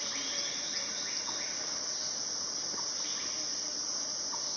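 Steady, high-pitched drone of insects in forest, unbroken and even in level.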